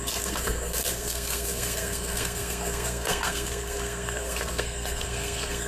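Cardboard blaster box of trading cards being opened by hand: flaps pried up and the contents pulled out, with scattered rustles and clicks, the sharpest about three seconds in. A steady faint hum runs underneath.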